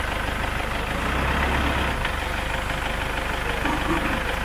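Vehicle engine idling steadily, a low even rumble, with a faint hiss of background noise above it.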